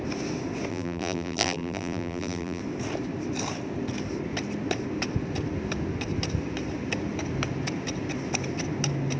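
Small hand hoe chopping and scraping into dry, lumpy garden soil to loosen it: a run of short, irregular scrapes and clicks, several a second.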